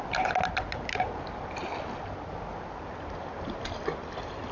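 Hooked mullet thrashing at the surface while being played on the line: a quick burst of sharp splashes about half a second in, then fainter splashing near the end.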